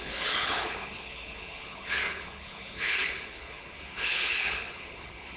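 A weightlifter's heavy breathing while he stands under a loaded barbell between squat reps: about five short, forceful breaths at uneven intervals as he catches his breath before the next rep.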